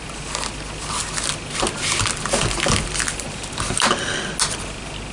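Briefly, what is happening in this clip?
Paper and cardstock being handled: scattered light taps, clicks and short rustles as die-cut card pieces are pressed down and picked up.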